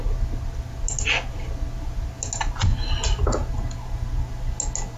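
Computer mouse buttons clicking: a handful of short, sharp clicks, several in quick pairs, over a faint steady low hum.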